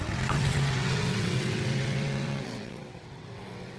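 Small motor-scooter engine driving a motorised kick-sled, revving up with its pitch rising for about two seconds, then dropping back and running on steadily and quieter as the sled pulls away.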